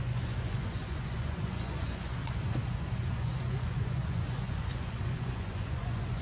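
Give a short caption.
Outdoor ambience.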